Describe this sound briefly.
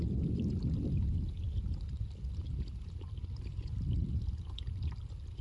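Water gurgling and pouring out of a large blue plastic drum lying on its side, as it drains the roughly 250 litres it is filled with.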